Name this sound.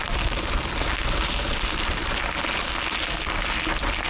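gravel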